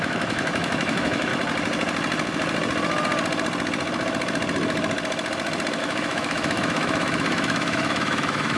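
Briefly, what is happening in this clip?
The single-cylinder diesel engine of a two-wheel walking tractor running steadily with a rapid chugging beat, under load as it hauls a trailer of rice sacks through deep mud.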